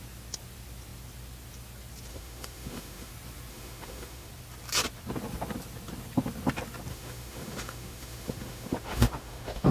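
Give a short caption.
Hands working with computer cables and cable-management materials: rustling, clicks and knocks of cables, plastic and a cable wrap being handled and fitted, over a steady low hum.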